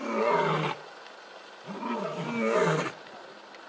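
Lion roaring: two loud, drawn-out calls of wavering pitch, the second longer than the first.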